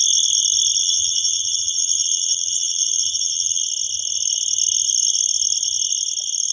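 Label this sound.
insects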